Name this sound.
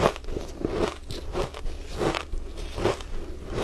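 ice chewing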